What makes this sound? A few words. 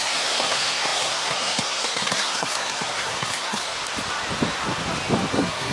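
horse hooves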